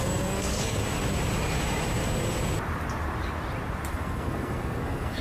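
Steady low rumble of road traffic, with a few faint, short bird chirps in the second half.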